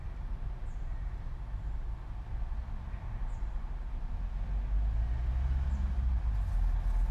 all the mornings of the ... - aug 3 2013 saturday 08:00